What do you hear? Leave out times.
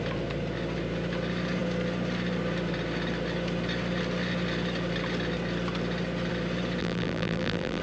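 Arbos 3055 tractor engine running steadily under load, pulling a disc harrow through wet ground, heard from inside the cab.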